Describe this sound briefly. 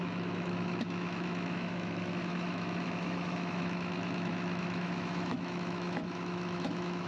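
Tractor engine running steadily at a constant speed.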